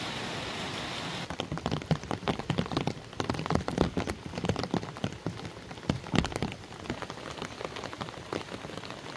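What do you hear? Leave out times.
Rain falling.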